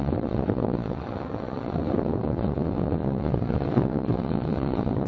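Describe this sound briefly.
Off-road motorcycle running at low speed, with wind rumbling steadily on the microphone.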